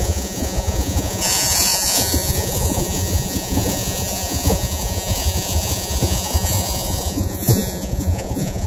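Loaded coal gondola cars rolling past with a steady rumble of steel wheels on rail, over a high-pitched squeal of wheel flanges rubbing against the rail. The squeal grows louder for about a second, a second in, and a few wheel clicks come later.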